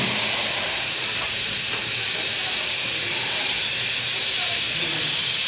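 Steady, even hiss with a faint low hum underneath: the background noise of the recording.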